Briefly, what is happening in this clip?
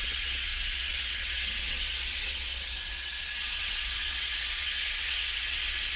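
Electric heat gun running, a steady airy hiss from its fan blowing hot air.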